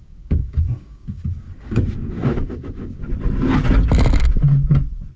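Knocks, thumps and scraping of the plywood bed platform being shifted and handled. It is an irregular run of bumps and scrapes, loudest about three and a half seconds in.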